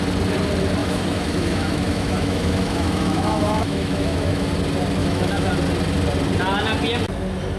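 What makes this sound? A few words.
factory machinery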